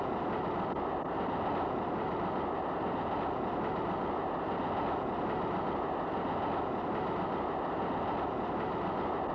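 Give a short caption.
Passenger train running steadily, heard from inside a compartment: an even rumble with the rattle of the wheels on the rails.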